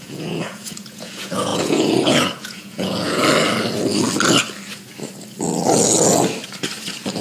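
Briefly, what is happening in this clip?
A dog growling in play while biting and tugging at a rope toy. The growls come in irregular bursts with quiet gaps.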